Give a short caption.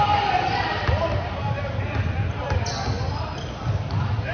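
Basketballs bouncing on a hardwood gym floor during a game, with players' and spectators' voices echoing in a large gym.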